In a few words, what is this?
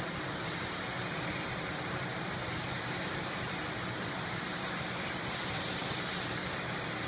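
spray gun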